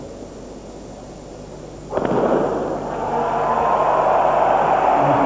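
A hush, then a single starting-pistol shot about one and a half seconds in. The stadium crowd's cheering rises and builds after it.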